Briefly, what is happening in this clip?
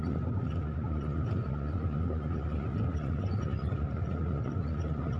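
Taxi engine and road noise heard from inside the moving cab.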